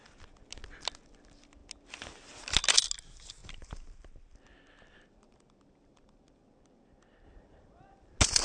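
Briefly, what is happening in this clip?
Shotgun fire: a few short, sharp bangs.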